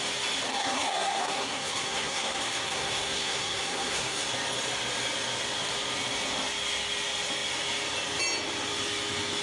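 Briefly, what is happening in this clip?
Handheld angle grinder grinding steel: a steady high whine with a gritty rasping edge that runs on without a break.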